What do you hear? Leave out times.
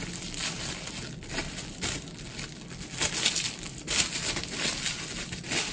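Plastic cling wrap crinkling in the hands in irregular bursts as it is wrapped around a ball of dough.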